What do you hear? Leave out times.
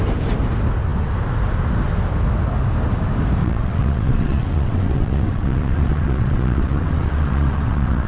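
A car being driven on a highway.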